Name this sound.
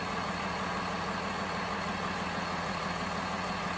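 truck engine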